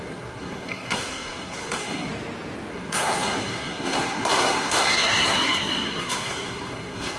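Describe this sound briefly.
Badminton racket strikes on shuttlecocks.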